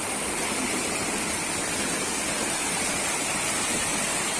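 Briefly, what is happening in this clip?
Small waterfall on a mountain stream spilling over a rock ledge into a pool: a steady, unbroken rush of falling and splashing water.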